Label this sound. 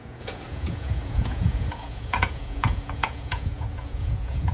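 kitchen knife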